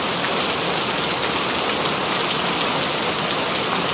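Steady rain falling, an even hiss with no breaks or swells.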